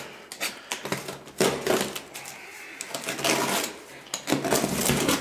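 A cardboard shipping box being cut open with a box cutter: packing tape slit and cardboard flaps pulled apart, with scraping and a run of short clicks and knocks.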